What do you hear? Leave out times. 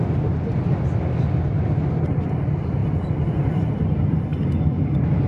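Steady running noise heard from inside a GWR Class 802 passenger carriage travelling at speed: a constant low rumble of wheels and running gear on the rails that stays even throughout.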